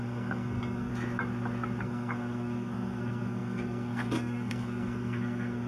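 A few light metallic clicks and ticks, the loudest about a second in, from the cam gear of an International Harvester 444 engine. It is being slid into the block and turned to mesh with the crankshaft gear while the timing marks are lined up. A steady electrical hum sits underneath.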